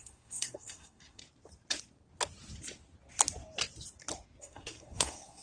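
Slime squeezed and poked between the fingers, giving irregular sharp clicks and pops.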